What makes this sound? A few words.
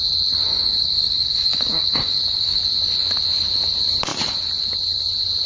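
firecracker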